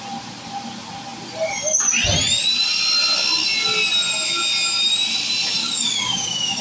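Handheld angle grinder fitted with a wire brush. About one and a half seconds in it spins up with a rising whine, then runs steady and loud while scrubbing rust off a steel post, and winds down with a falling whine near the end.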